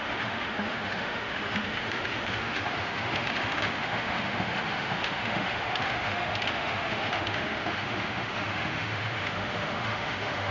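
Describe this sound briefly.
OO gauge model train, two pannier tank locomotives double-heading a rake of coaches, running along the track with a steady rumble and scattered clicks of wheels over the rail joints.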